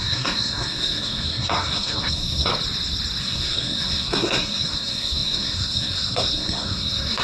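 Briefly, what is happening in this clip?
Night chorus of crickets chirping steadily in two high-pitched bands, with several brief soft knocks scattered through it.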